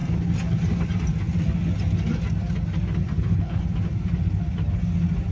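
Air-cooled VW Kombi's flat-four engine running at a steady low hum as the van drives along, heard from inside the cab.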